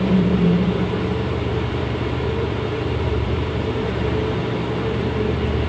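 A steady mechanical hum: a low drone with a couple of constant tones over an even rushing noise, like engines or machinery running.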